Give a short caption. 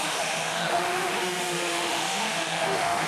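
Several two-stroke 125cc underbone race motorcycle engines buzzing at high revs together, their pitches rising and falling as the riders work the throttle through the corners.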